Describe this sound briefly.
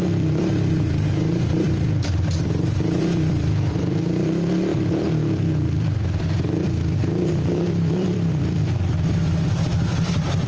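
Honda Wave 125i's single-cylinder four-stroke engine running through an aftermarket RS8 dual-tip muffler, loud and steady with a few light rises in revs.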